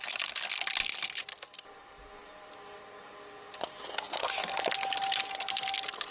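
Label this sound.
shredder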